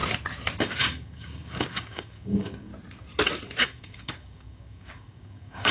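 Scattered rustles, clicks and scrapes of wireless ear-hook earphones and their cable being handled and pulled out of a molded packaging tray, with a sharper click near the end.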